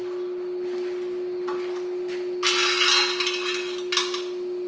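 Metal clatter and scraping as a stainless propane burner is set onto the steel plow-disc plate and shifted into its angle-iron brackets, loudest about two and a half to three and a half seconds in, with a shorter knock a little after four seconds. A steady humming tone sounds underneath.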